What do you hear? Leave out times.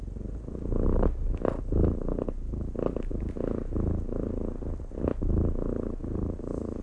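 A kitten purring, a steady low rumble that swells and eases with each breath, with a few faint rustles of fabric.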